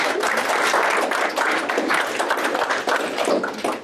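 A small audience clapping: dense, steady applause that dies away at the end.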